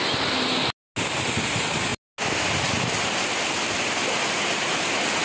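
Heavy rain pouring down in a steady dense hiss, cut off abruptly twice for a moment, about one and two seconds in.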